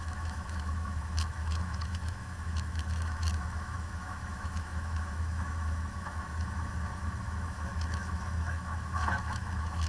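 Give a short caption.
Land Rover driving along a rough, snowy track: a steady low engine drone with scattered clicks and knocks from the vehicle over the uneven surface.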